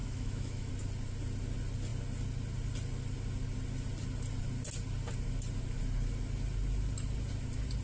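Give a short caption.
A steady low mechanical hum, with a few sharp clicks and smacks from hand-eating and chewing scattered over it.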